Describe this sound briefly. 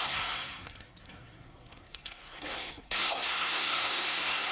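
Power ratchet running in the hub bearing's mounting bolts.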